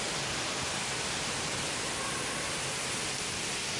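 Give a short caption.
Steady rushing and splashing of water from an indoor water park's fountains and splash-pad jets, a constant even wash of noise, with faint distant voices now and then.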